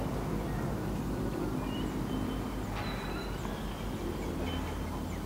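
Distant jet airliner at cruising altitude, a steady low rumble from overhead. Small birds chirp briefly now and then over it.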